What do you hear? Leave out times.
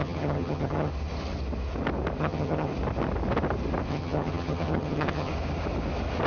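Steady low rumble of road and engine noise inside a vehicle's cab moving at highway speed, with frequent small rattles and knocks from the cab.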